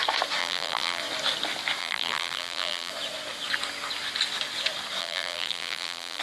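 Puppies suckling at their mother: irregular wet smacking clicks from the nursing, with a few faint short whimpers in the middle of the stretch.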